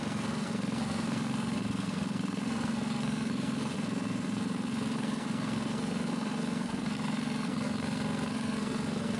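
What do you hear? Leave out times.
Built Predator 212 single-cylinder go-kart engine, fitted with a hot cam, a 24 mm flat-slide carburetor and an open header pipe, running fast and steady on its cam break-in run.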